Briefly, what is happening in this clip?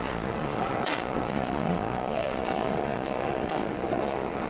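Small metal burner parts being handled and set down on a stainless-steel gas hob: a few light clicks and taps.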